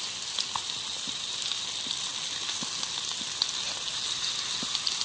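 Baklava warming in a steel pan over charcoal embers, its syrup sizzling and bubbling: a steady hiss with scattered small pops.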